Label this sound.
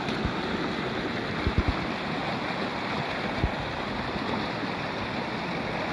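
stream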